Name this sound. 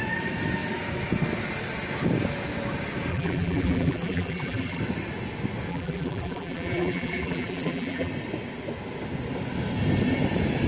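train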